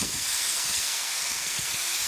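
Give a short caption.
Steam locomotive blowing off steam through its safety valves: a steady, loud hiss.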